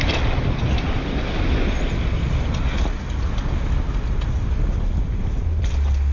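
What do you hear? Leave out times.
Wind buffeting the microphone of a bicycle rider on a fast downhill.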